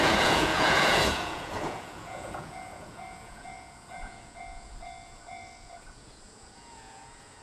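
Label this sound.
crossing bell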